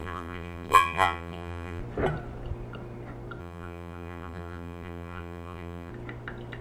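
Mostly near silence with faint dripping of coffee through a stainless steel mesh cone filter. About a second in, a short ringing clink as the metal filter is set down on a ceramic mug, then a softer knock a little later.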